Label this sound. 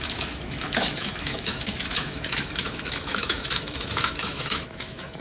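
straw stirring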